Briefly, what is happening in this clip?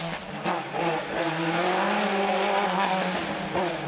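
Open-cockpit sports-prototype race car's engine revving hard, its pitch climbing and dropping again and again as the car accelerates out of the bends and lifts or shifts between them.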